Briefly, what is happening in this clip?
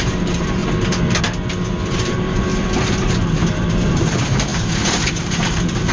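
Ford Fiesta V1600 rally car's engine running hard, its note rising and falling as the driver works the throttle and gears, heard from inside the stripped cabin. Gravel and stones clatter and ping against the underbody and wheel arches throughout.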